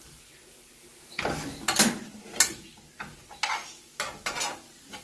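Metal spoon stirring and scraping chicken masala around a frying pan: after a quiet start, a run of irregular scrapes and clinks begins about a second in.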